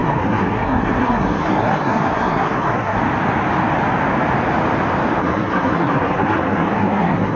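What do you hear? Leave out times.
City street traffic: a steady wash of road noise as cars go by.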